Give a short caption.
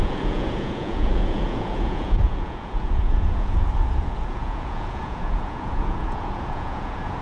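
Jet engines of a Boeing 737 MAX 8, CFM LEAP-1B turbofans, running as the airliner rolls out along the runway after landing: a steady rushing hiss with a faint whine. Strong wind gusts buffet the microphone in heavy low thumps that come and go.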